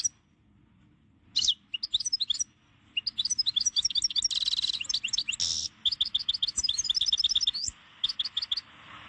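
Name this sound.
goldfinch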